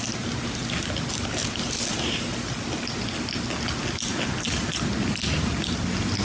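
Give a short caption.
Close-up chewing of crunchy breaded fried food.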